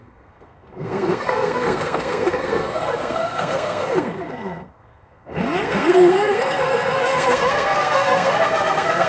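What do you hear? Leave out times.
Motor of a small rail vehicle pushing a homemade snowplow along the track, its whine rising and falling in pitch as it speeds up and slows.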